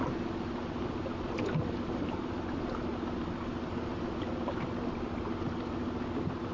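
Small boat motor running steadily with a low even hum, and a single light knock about one and a half seconds in.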